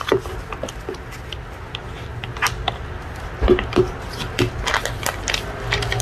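A silicone spatula scraping thick cream from a ceramic bowl and pushing it into a plastic piping bag, with the bag rustling and a few light taps and clicks, loudest about three and a half seconds in.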